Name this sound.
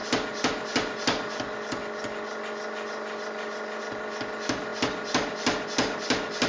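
power hammer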